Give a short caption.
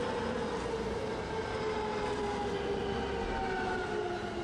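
Electric commuter trains.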